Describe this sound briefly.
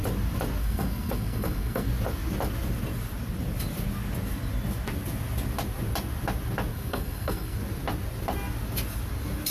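Cleaver chopping meat on a chopping board.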